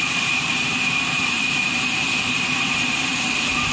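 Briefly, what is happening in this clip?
Horizontal band sawmill running steadily, a constant mechanical hum with a high whine held at one pitch.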